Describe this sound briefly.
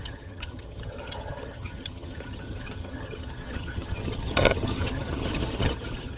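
Mountain bike ridden over a rough, wet trail, heard from a camera mounted on the bike: a steady rumble from the tyres and wind.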